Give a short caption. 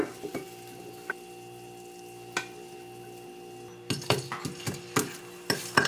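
Julienned potatoes sizzling steadily in oil in a ceramic-coated frying pan, with a wooden spatula tapping and scraping the pan as they are stirred.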